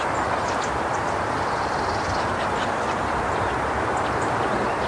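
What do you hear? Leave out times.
Steady rushing outdoor background noise, with faint short chirps and ticks from small songbirds scattered over it.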